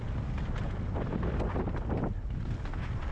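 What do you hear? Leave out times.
Wind buffeting a helmet-mounted camera microphone on a fast mountain bike descent, with tyres running over a loose gravel and dirt trail and the bike knocking and rattling over bumps.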